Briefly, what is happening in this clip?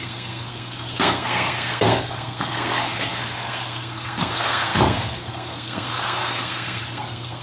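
A long-handled broom scrubbing a wet tiled floor: irregular swishing strokes with sharp knocks and clatters, over a steady low hum.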